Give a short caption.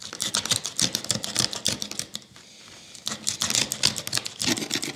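Hands rubbing and pressing canvas cloth onto a panel of glued wooden tambour slats. Scratchy cloth rubbing comes in uneven bursts, mixed with many small clicks and taps from the slats being handled.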